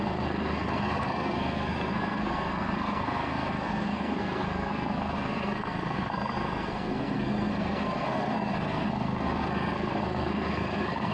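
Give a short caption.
A helicopter hovering low and slowly descending to land, its rotor and engine running steadily without a break.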